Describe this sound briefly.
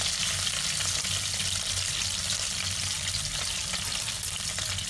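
Chopped garlic and a bay leaf sizzling steadily in hot oil in a pan.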